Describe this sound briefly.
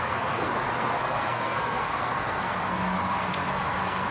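Steady traffic noise in a covered parking garage: an even hiss with a low, level engine hum, as of vehicles running nearby.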